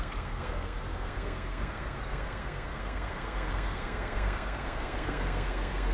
Ascolto il tuo cuore, città. I listen to your heart, city. Several chapters **SCROLL DOWN FOR ALL RECORDINGS ** - Morning (far) walk AR with break in the time of COVID19 Soundwalk
"Morning (far) walk AR with break in the time of COVID19" Soundwalk
Chapter CXVIII of Ascolto il tuo cuore, città. I listen to your heart, city
Thursday, July 16th, 2020. Walk to a (former borderline far) destination. Round trip where the two audio files are joined in a single file separated by a silence of 7 seconds.
first path: beginning at 11:13 a.m. end at 11:41 a.m., duration 27’42”
second path: beginning at 11:57 p.m. end al 00:30 p.m., duration 33’00”
Total duration of recording: 01:00:49
As binaural recording is suggested headphones listening.
Both paths are associated with synchronized GPS track recorded in the (kmz, kml, gpx) files downloadable here:
first path:
second path:
Go to Chapter LX, Wednesday, April 29th, 2020: same path and similar hours.
Torino, Piemonte, Italia, 16 July 2020, ~11:00